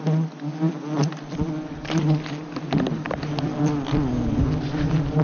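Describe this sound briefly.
Swarm of disturbed wild honey bees buzzing loudly close around the microphone, single bees flying past with a dipping pitch, over scattered knocks and scrapes from the comb cutting.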